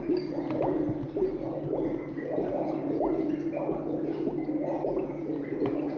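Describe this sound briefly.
Fermenting wine bubbling: carbon dioxide gurgling through water-filled airlocks in small, irregular pops, over a steady low hum.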